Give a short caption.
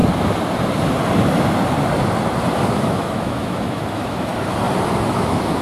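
Steady rush of choppy sea water and wind, with wind buffeting the microphone.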